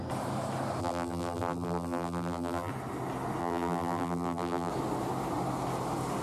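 Buses driving past on the road. Steady engine and tyre noise, fairly even in level throughout.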